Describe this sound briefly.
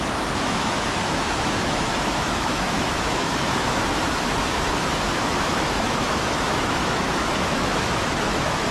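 Steady rush of flowing water, growing slowly louder.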